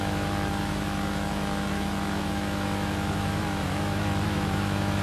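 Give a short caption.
Steady electrical hum with hiss, as on the blank soundtrack of an old silent film transfer. The hum stays at one pitch and an even level throughout.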